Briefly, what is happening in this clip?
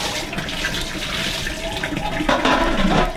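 Steady sound of running water.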